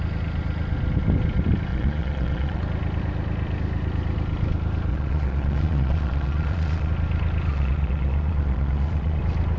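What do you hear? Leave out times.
A small digger's engine running at a steady speed, with a few faint knocks.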